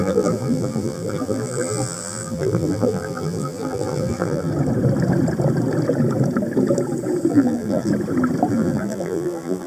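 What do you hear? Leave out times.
A scuba diver's regulator exhaust, heard underwater: bubbling in long surges.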